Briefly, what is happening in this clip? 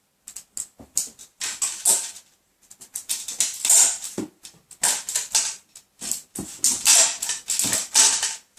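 Kitten playing with a small plastic toy hanging on a string over a tile floor.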